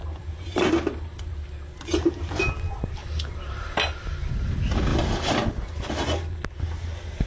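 Metal ladle clinking and scraping against a stainless steel pot while stirring thick cornstarch sauce: a few sharp knocks, with a longer stretch of scraping a little past halfway. A steady low hum runs underneath.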